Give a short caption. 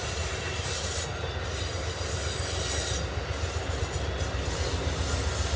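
Amtrak Superliner bilevel passenger cars rolling past on the rails: a steady rumble and rush of wheels on track.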